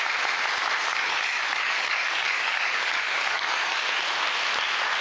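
Audience applauding, a dense and even clapping that holds steady.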